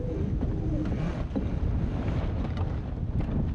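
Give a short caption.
Wind buffeting the microphone and water rushing past the hull of a Sydney 46 racing yacht under sail, a steady loud rush with scattered short knocks.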